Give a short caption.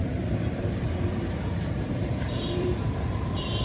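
Steady low rumble of street traffic.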